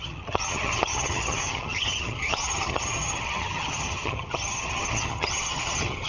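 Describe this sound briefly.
Electric RC touring car driven by a Novak 13.5-turn brushless motor: a high whine that rises and falls as the throttle is worked, cutting out briefly a few times, over the rolling noise of its tyres on brick paving.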